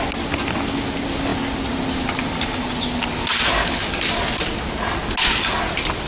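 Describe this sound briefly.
Scattered sharp cracks and snaps of wood, four or five in all, as a brown bear caught by a leg in a wire snare wrenches at the young tree the snare is tied to, trying to break it and get free. A small bird chirps briefly in between.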